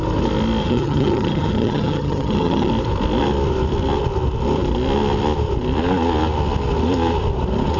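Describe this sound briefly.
2015 Husqvarna TE125 two-stroke dirt bike engine being ridden hard, its revs rising and falling over and over.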